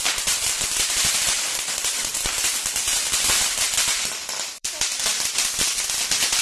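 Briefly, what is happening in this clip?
Cone-shaped ground fountain fireworks spraying sparks with a steady, dense crackling hiss.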